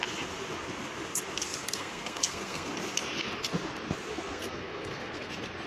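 Scattered light clicks and taps of hands handling the plastic and metal parts of an opened HP EliteBook laptop's underside, over a steady background hiss.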